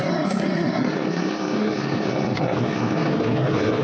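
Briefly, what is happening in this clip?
Bajaj Dominar 250 single-cylinder engine accelerating hard through the gears, its pitch climbing as speed builds, with wind rushing over the microphone.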